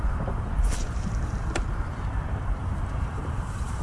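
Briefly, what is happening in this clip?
Steady rushing rumble of traffic on the highway overpass, with a few short sharp clicks.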